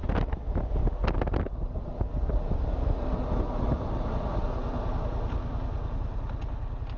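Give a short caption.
Yamaha FZ-07 motorcycle under way: the engine runs beneath heavy wind rush over the microphone.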